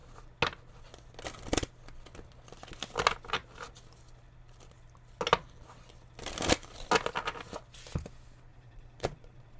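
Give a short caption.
A deck of oracle cards shuffled by hand over and over: a long run of quick papery flicks and slaps, coming in uneven bursts.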